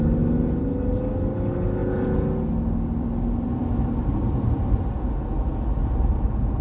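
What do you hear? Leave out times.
A Porsche sports car's engine heard from inside the cabin, running at moderate speed and pulling through the gears, its note rising and falling with throttle and shifts.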